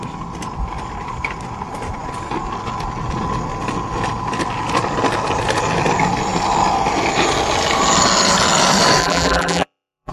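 G-scale Simplex model locomotive running along garden-railway track: a steady motor and gear whine with scattered clicks from the wheels, growing louder as it approaches and passes close by. The sound cuts off suddenly just after nine and a half seconds in.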